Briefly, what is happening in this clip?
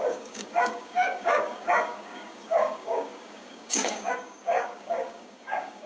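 A dog barking repeatedly in short bursts.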